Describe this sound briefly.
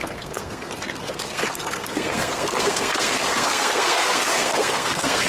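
Sea water lapping and splashing against the hulls of a Hobie Adventure Island sailing kayak on choppy water, with many small clicks and knocks.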